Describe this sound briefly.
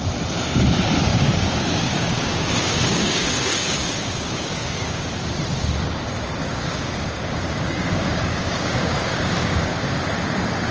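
Ocean surf breaking and foaming over a rocky shore.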